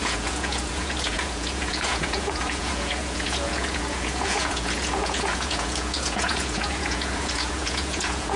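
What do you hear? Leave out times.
Australian Shepherd puppies lapping and smacking at wet puppy mush in a metal tray: a faint, irregular patter of small wet clicks and licks.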